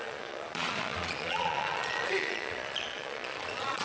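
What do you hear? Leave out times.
Volleyball rally in a large hall: sharp smacks of the ball being struck.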